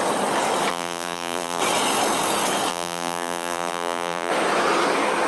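Steady outdoor background hiss, with a couple of faint clicks in the first two seconds.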